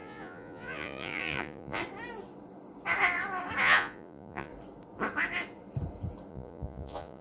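Persian cats yowling and crying during a wrestling play-fight: several drawn-out, wavering cries, loudest about two and a half to three and a half seconds in, then shorter cries. There are a few low thumps near the end.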